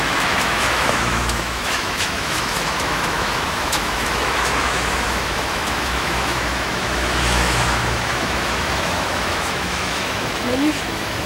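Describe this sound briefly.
City traffic noise: a steady wash of road noise with a low, uneven rumble.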